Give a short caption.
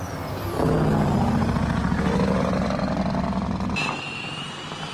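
Loud diesel semi-truck engines under hard throttle in drag runs, with high turbocharger whistles rising and falling in pitch. The sound changes abruptly a few times as the footage cuts between trucks.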